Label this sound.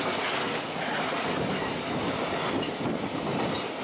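freight train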